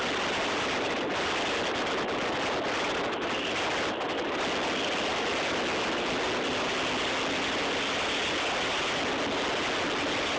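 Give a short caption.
Sand rail driving at high speed: engine noise mixed with heavy wind rush on the microphone, very loud, the engine note rising and falling.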